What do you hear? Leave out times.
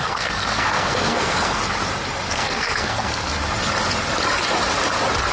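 An off-road truck driving on a rough unmaintained dirt road: steady tyre and road noise with scattered knocks and clunks.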